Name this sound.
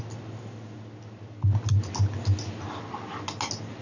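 clicking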